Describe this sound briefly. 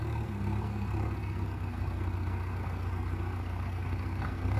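Diesel engines of a loaded Ashok Leyland tipper lorry stuck in mud and a JCB 3DX backhoe loader running.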